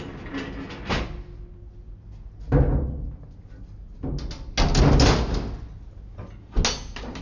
monheim, klappertorstr, fischräucherei - monheim, klappertorstr, fischräucherei, ofen
öffnen, einhängen der roste und verschliessen des räucherofens
soundmap nrw - social ambiences - sound in public spaces - in & outdoor nearfield recordings
klappertorstr, fischräucherei weber